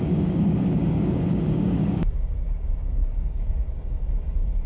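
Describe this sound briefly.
Steady cabin noise of an airliner on the ground, its jet engines running.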